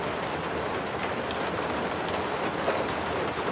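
Steady rain falling, a constant hiss with individual drops ticking through it.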